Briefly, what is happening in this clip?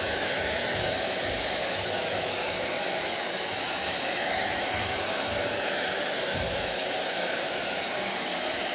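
Vintage hair dryer running steadily, an even, continuous rush of fan and airflow whose tone wavers slowly.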